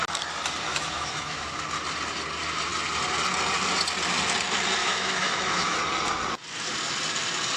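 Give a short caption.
Battery-powered Trackmaster toy engine refitted with a high-speed motor, running along plastic track.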